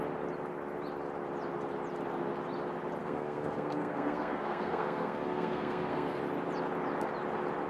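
Steady outdoor background noise with a low, even hum of several steady tones and faint scattered clicks.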